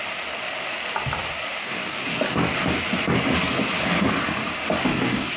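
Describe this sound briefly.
Chopped maxixe sizzling in an aluminium pot with a steady hiss, while a wooden spoon stirs it.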